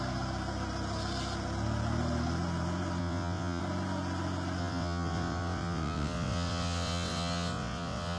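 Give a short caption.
Off-road buggy engine running at low revs as the buggy crawls over a steep muddy bank, its pitch rising and falling several times as the throttle is worked.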